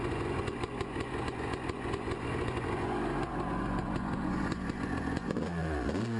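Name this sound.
motorcycle engine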